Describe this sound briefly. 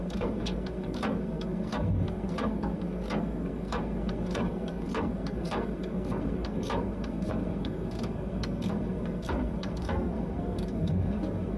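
Ratcheting wrench clicking faintly as it runs a nut onto the bolt at the flange joining the front and rear exhaust sections.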